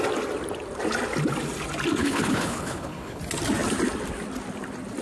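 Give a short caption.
Creek water sloshing and splashing against a concrete wall in uneven swells, with a few sharp knocks.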